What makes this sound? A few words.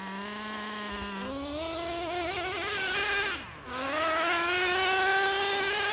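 nitro RC car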